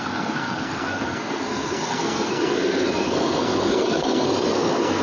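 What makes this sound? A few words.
hair dryer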